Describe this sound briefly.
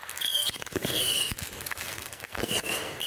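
A consumer firework cake firing one shot after another, a steady run of sharp bangs and crackling bursts with no pause.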